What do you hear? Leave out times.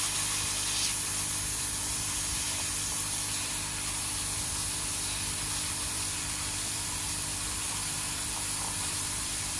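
Hot-air rework gun blowing a steady hiss of air over a circuit board, with a low electrical hum underneath.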